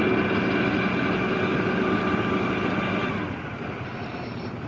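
A motor vehicle's engine running with a steady pitched hum, which drops away about three and a half seconds in, leaving a quieter steady background.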